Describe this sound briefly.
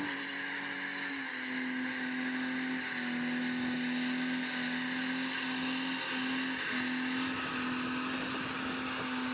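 BMW E36 320i's M50B20 two-litre straight-six revved hard and held at high revs in a burnout, the rear tyres spinning and squealing on asphalt.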